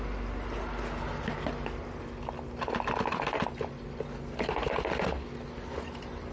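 Cardboard being handled as a small paperboard watch box is pushed into a corrugated carton: a couple of light taps, then two bursts of rapid scraping and crackling about a second each, the second louder.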